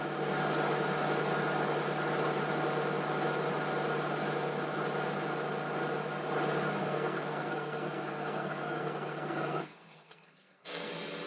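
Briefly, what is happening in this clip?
Boxford lathe running steadily with a tool cutting metal on a turning part. After a short break, the lathe runs on while a ball-turning attachment cuts a ball end, with four brief louder rushes of cutting noise.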